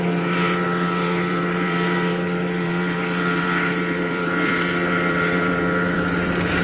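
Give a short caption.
Motorboat engine running at a steady speed, giving an even, unchanging drone.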